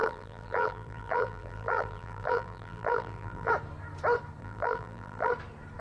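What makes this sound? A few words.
dog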